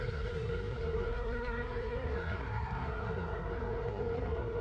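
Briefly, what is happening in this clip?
Yamaha R6's 600cc inline-four engine at racing revs, heard onboard at speed: a high-pitched whine over heavy wind rush. The pitch swoops down and up through the gears, with quick dips where it is blipped on downshifts and sudden steps where it shifts up.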